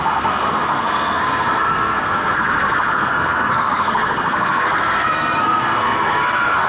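Emergency vehicle sirens sounding, several overlapping: a fast warbling siren through the first half, with more siren tones joining about five and a half seconds in.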